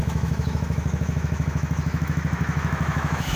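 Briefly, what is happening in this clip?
Honda Supra GTR 150 single-cylinder four-stroke engine idling with a rapid, even pulsing beat.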